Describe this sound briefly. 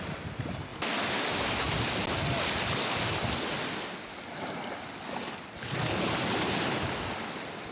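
Small waves breaking and washing up a sandy beach.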